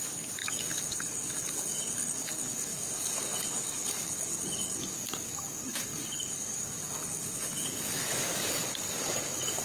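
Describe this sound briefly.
Insects droning steadily on one high note.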